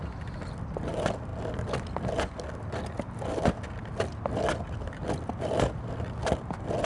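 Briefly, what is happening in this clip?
Sneakers slapping and scuffing on asphalt, with knocks from a skateboard, as the rider pushes off with alternating feet.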